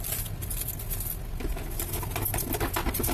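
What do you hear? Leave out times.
Plastic cling film being pulled from its box and smoothed down over a tray, with irregular crinkling, rustling and small crackles.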